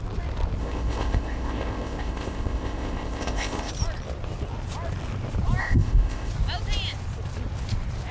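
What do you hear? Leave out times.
Horses walking on a dirt trail, hooves clip-clopping.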